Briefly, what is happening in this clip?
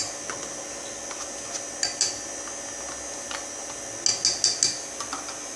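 KitchenAid stand mixer running steadily with a constant motor whine while it mixes cake batter in its steel bowl.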